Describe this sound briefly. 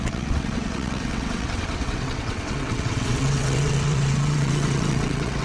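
Tata tipper truck's diesel engine running at idle.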